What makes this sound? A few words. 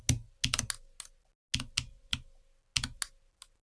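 computer keyboard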